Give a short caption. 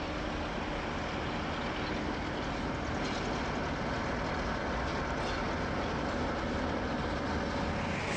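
Trains moving through a station: the steady running and rumble of rail vehicles.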